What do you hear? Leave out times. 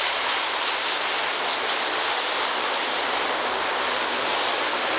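Lockheed C-130 Hercules' four Allison T56 turboprop engines and propellers running loud and steady as the aircraft rolls down the runway after landing.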